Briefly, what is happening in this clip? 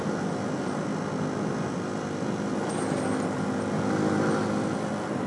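Small motorcycle engine pulling through the gears while riding, its note climbing and dropping back at each gear change, over wind noise on the helmet microphone.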